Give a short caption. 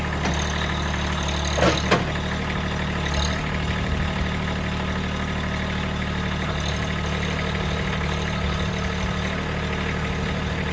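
Kubota B2601 compact tractor's three-cylinder diesel engine idling steadily just after starting.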